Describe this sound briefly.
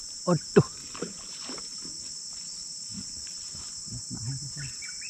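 A steady, high-pitched insect chorus from the riverside vegetation.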